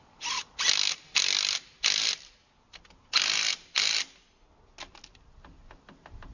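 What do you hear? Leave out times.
Socket ratchet with a 17 mm socket clicking in quick bursts of dense clicking, eight in all, as bolts are run in.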